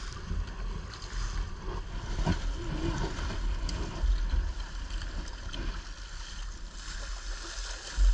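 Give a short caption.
Wind buffeting the microphone over choppy sea, with waves and paddle strokes splashing water around a sea kayak's bow.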